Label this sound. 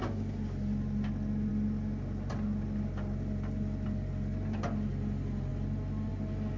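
excavator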